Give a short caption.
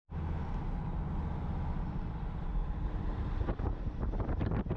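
Motorhome driving along a road: steady engine and road rumble with wind buffeting the microphone.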